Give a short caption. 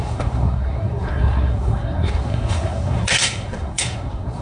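Backswords striking in fencing, sharp clacks of the weapons hitting.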